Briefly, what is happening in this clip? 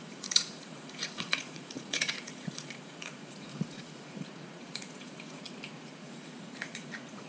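Small toy poodle chewing a piece of raw meat.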